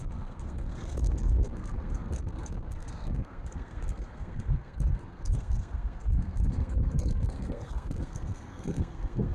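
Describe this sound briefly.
Motorcycle riding at steady road speed.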